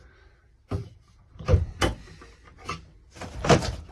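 Trailer cabinet doors being opened and shut by hand: a run of five or six sharp knocks and clacks of the doors and hinges.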